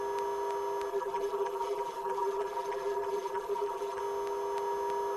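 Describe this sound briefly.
Helicopter turbine and transmission whine heard through the cockpit intercom: a steady whine of several fixed pitches.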